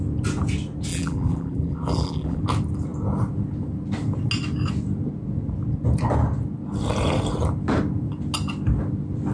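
Eating sounds: soft slurps of soup from a metal spoon and chewing, with scattered small clinks of the spoon against a glass bowl, over a low steady hum.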